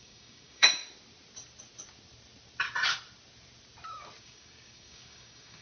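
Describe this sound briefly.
A kitten's tiny, high squeaky meows, short and scattered.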